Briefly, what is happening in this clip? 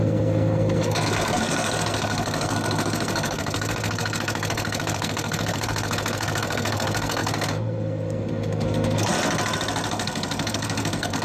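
Excavator-mounted hydraulic breaker hammering rock in rapid, even blows, heard from the cab over the running excavator engine.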